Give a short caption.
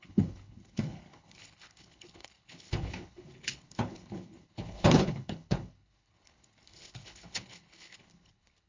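Plastic water tubes and fittings being handled and knocked against a stainless steel sink, with some water splashing.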